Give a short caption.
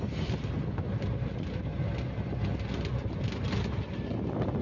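Birds chirping.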